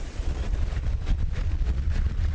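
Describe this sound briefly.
Freefly Alta 8 octocopter spinning up and lifting off close to the microphone.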